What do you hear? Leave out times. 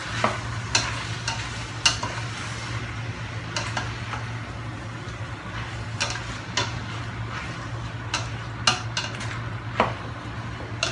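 Spatula scraping and clicking against a stainless steel pot as chopped pork belly and pig intestine are stirred.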